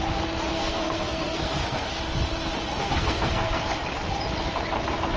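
An engine running steadily with a constant hum, with scattered light clicks and knocks over it.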